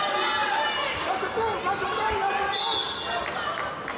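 Spectators' voices talking and calling out, overlapping and echoing in a large gymnasium, with a few short knocks.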